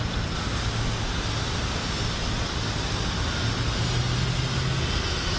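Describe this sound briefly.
Gravity X210 racing quadcopter flying at a distance, its motors and propellers whining and shifting in pitch as the throttle changes, over a steady low rumble.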